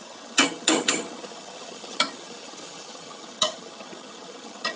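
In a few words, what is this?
spoon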